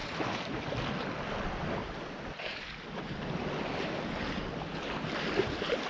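Sea water rushing and splashing along the hull of a sailboat under way through choppy open ocean, swelling and easing with the waves, mixed with wind buffeting the microphone.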